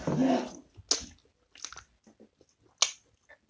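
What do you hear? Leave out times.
Close-up chewing and mouth sounds of a person eating rice and chicken curry by hand, irregular wet smacks and clicks.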